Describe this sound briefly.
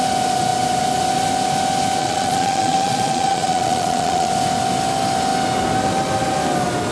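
A 3-inch FPV racing drone's brushless motors and propellers whine steadily in flight, heard up close from the camera on the drone itself.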